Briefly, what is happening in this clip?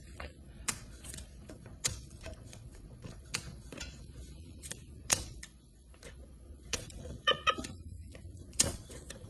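Fresh green beans snapping and rustling in a stainless steel bowl as a capuchin monkey works through them: irregular sharp snaps. A few short squeaky calls from the monkey.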